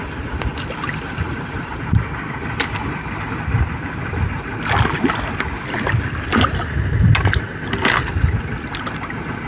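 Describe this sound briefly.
Water sloshing and splashing as people wade and feel about by hand in a shallow pond, over a steady outdoor hiss.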